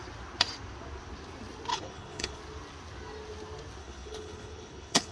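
A metal spoon knocking and clinking against the rim and side of a large aluminium cooking pot of rice and peas: a handful of sharp clinks spread out, the two loudest close together near the end, over a steady low rumble.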